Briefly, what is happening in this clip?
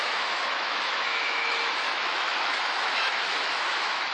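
Steady rush of many cars and trucks on a multi-lane freeway passing below, blending into one continuous noise.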